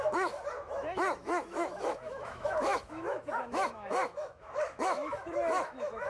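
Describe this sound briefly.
Many dogs barking and yelping at once, a dense chorus of short overlapping barks with no break.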